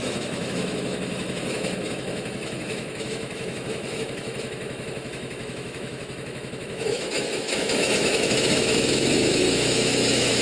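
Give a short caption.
Wood-Mizer LT15 portable bandsaw mill's engine idling.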